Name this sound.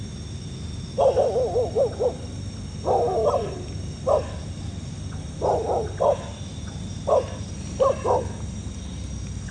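dog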